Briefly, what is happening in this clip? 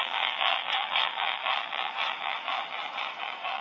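Broadway Limited CB&Q 2-8-2 Mikado model steam locomotive's DCC sound decoder chuffing in a steady rhythm, with the running clatter of the model train rolling on the track.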